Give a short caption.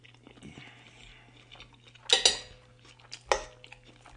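Close-miked mouth sounds of a man chewing a pickled pepperoncini pepper, with many small wet clicks and crunches.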